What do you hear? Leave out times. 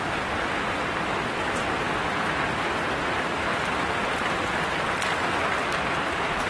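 Steady rain from a thunderstorm falling as a faint, even hiss, with a few scattered drop ticks.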